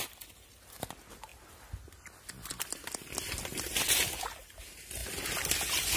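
Dry reed stalks rustling and crackling, with many scattered sharp snaps and clicks that grow busier about three seconds in.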